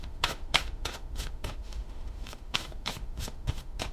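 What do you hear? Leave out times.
A tarot deck being shuffled by hand.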